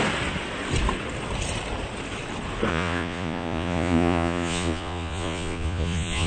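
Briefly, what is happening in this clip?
Small sea waves breaking and washing up a gravelly shore, surging in and drawing back several times.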